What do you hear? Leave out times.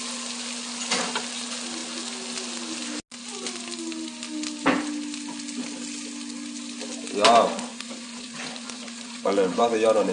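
Chopped aromatics, lemongrass and chilli flakes sizzling in oil in a nonstick frying pan, stirred and scraped now and then with a wooden spatula. A steady low hum runs underneath.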